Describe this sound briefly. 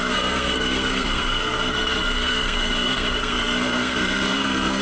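TM Racing 250cc dirt bike engine running under load on the trail, its pitch rising and falling with the throttle.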